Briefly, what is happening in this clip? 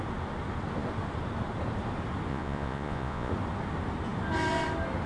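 JR West 223 series 2000 subseries electric train running between stations, heard from inside the car: steady wheel and rail rumble with a faint steady high tone.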